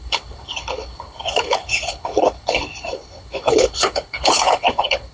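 Paper banknotes and a clear plastic binder pocket rustling and crinkling as a one-dollar bill is handled and stuffed into the pocket. The noise comes in irregular bursts and gets louder in the second half.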